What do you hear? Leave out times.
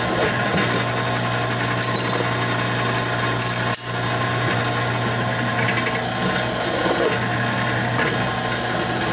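Bench drill press running steadily with a countersink bit cutting the burrs off the back of drilled holes in a small steel armour plate.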